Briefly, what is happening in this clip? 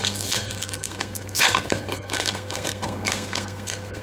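Foil wrapper of a 1990-91 Upper Deck hockey card pack being torn open by hand: irregular crinkling and crackling with sharp tearing rips.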